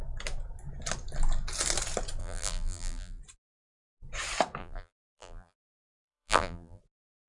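Crinkling and tearing of packaging as a sealed trading-card hobby box is opened, with many small crackles for about three and a half seconds. This is followed by four short rustles as the box and a foil card pack are handled.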